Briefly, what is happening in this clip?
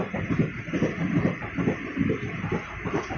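Train running at speed: the carriage's uneven low rumble and clatter, with wind buffeting the microphone held out of the open window.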